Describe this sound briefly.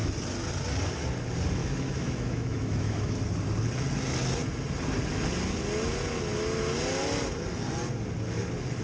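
A demolition derby car's rear-mounted V8 engine, heard from inside the car, running loud and revving up and down again and again. It drops off briefly a couple of times as the throttle comes off.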